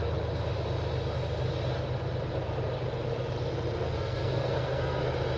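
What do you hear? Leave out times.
GE diesel-electric locomotives hauling a loaded coal train, running under power with a steady low engine drone and a thin high whine.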